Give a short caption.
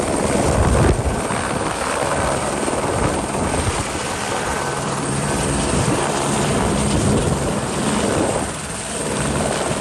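Light single-engine helicopter running close by.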